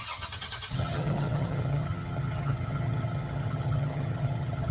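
2018 Toyota Tacoma TRD Off Road starting, heard at the exhaust tip: the starter cranks for just under a second, then the engine catches about a second in with a short rise in revs and settles into a steady idle.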